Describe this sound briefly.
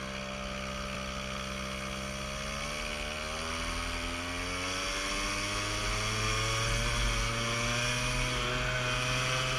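Go-kart engine heard from the driver's seat.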